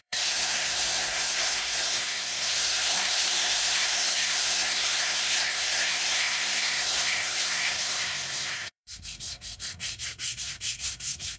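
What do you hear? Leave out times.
Angle grinder with a grinding disc running under load against steel, a steady whine whose pitch wavers as the pressure changes, broken by three short silences.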